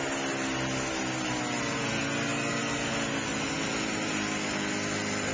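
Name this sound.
tamping machine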